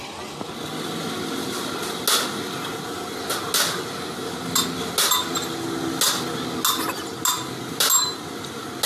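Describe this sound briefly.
A hammer striking metal in sharp, ringing taps.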